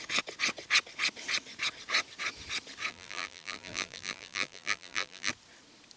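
Knife blade scraping down a wooden stick in quick, even rasping strokes, about three to four a second, raising fine scrapings for tinder; the scraping stops about five and a half seconds in.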